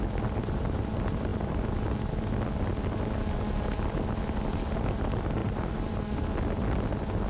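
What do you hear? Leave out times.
DJI Phantom quadcopter's propellers and motors humming steadily as it holds position, with wind buffeting the GoPro microphone mounted on it.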